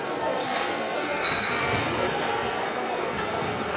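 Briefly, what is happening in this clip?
Indoor basketball game sound in an echoing gym: a ball bouncing on the hardwood court and sneakers squeaking, over the spectators' chatter.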